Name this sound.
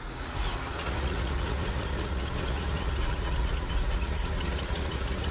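truck engine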